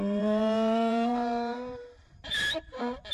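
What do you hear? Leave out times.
Donkey braying: one long drawn-out note.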